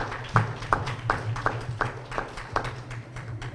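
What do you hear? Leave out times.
A small audience clapping.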